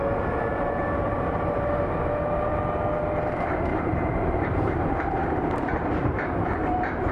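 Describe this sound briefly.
Seibu 9000 series electric train under way, its VVVF traction motors whining in several tones that rise steadily in pitch as the train accelerates.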